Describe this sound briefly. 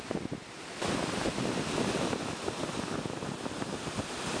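Surf washing on a sandy beach with wind buffeting the microphone: a steady, loud wash of noise.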